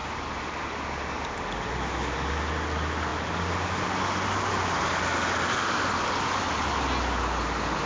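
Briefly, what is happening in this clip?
Street traffic: motor vehicles passing.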